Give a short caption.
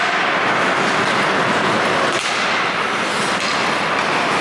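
Ice hockey play heard in a rink: a steady hiss of skates on the ice, broken by a few sharp clacks of sticks and puck.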